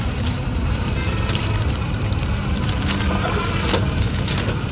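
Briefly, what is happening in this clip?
RC scale truck crawling over loose gravel in low gear: a faint whine from its 550 35-turn motor and geartrain.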